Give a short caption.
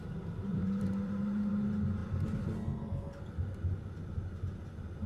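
Frankfurt S-Wagen tram (Bombardier Flexity Swift, car 202) standing at the stop with its newly fitted power inverter humming.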